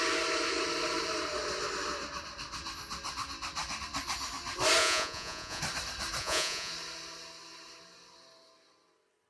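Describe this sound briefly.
Steam locomotive chuffing in an even rhythm.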